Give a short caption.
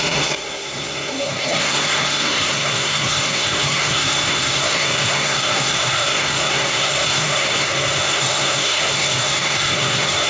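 Cordless drill spinning a small electric motor's armature while its shaft is polished with very fine sandpaper.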